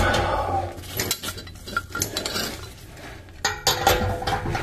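Steel socket, extension and ratchet handle clinking and rattling against each other and a rusted exhaust bolt as a socket wrench is fitted onto it: irregular metallic clinks, loudest at the start.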